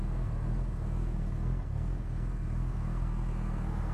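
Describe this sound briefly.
Honda motorcycle's inline-four engine running steadily at low revs close to the microphone.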